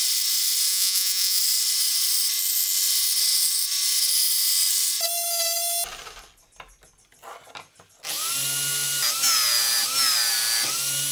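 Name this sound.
power saw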